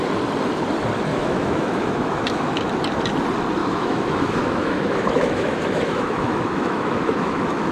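Swollen, fast river current rushing steadily, with a few light clicks about two and a half seconds in.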